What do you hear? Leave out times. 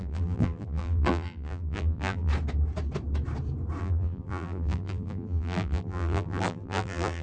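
Tile-laying handwork: a tool scraping and rubbing across the floor in short, irregular strokes, over a steady low hum.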